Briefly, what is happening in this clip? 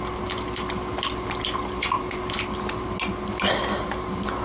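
A person eating kalguksu noodles.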